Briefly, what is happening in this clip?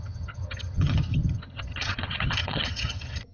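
Doves pecking seed from a cardboard feeder box: quick, irregular beak taps and clicks.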